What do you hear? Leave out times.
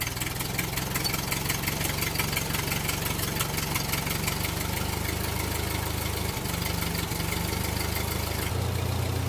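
A scatter of sharp clicks and taps from hand tools.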